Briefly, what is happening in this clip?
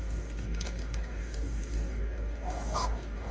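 Five-week-old Cavapoo puppies giving brief high squeaks and yelps.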